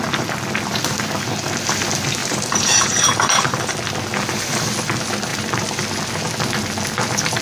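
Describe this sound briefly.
Pot of fish-head and shrimp miso soup simmering, the broth bubbling steadily. A few sharp clicks stand out.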